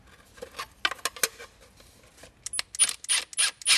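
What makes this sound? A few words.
scraping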